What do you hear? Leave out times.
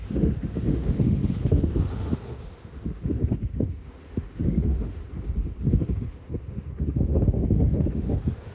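Wind buffeting a phone microphone in uneven gusts on a moving boat, over water washing past the hull.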